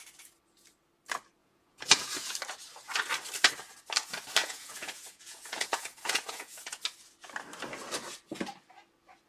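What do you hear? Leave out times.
Typing on a computer keyboard.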